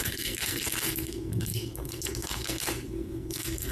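Thin plastic wrappers of fruit-leather snack strips crinkling and crackling as they are peeled open by hand, in irregular crackles that are densest in the first second and a half and then come only now and then.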